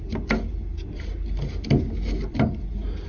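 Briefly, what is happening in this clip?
Scattered light knocks and clicks of metal parts, with some rubbing, as a new brass automatic air vent is screwed in by hand inside a gas boiler.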